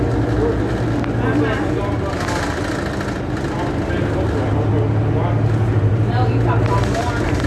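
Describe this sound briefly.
City bus interior: the engine drones steadily, swelling and easing several times, under indistinct passenger voices.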